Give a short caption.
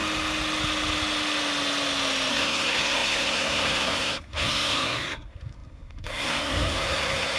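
A handheld power drill boring a tap hole into a maple trunk.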